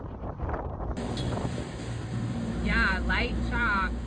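A boat's engine running under way in choppy water: a steady low hum with wind and water noise over it, and a voice calling out near the end.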